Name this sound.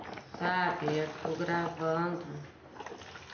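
liquid stirring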